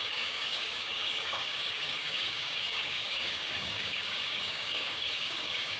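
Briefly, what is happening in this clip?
Food frying in a steel pot on a gas burner: a steady sizzle, with an occasional knock of a wooden spoon against the pot.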